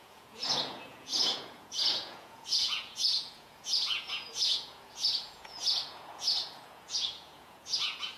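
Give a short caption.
House sparrow chirping.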